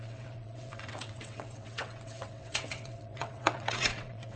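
A steady low electrical hum fills the room, and over it come scattered light clicks and knocks that grow more frequent toward the end as the wooden door of the TARDIS police box is handled.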